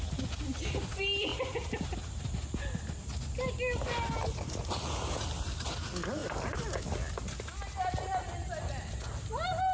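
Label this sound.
horse hooves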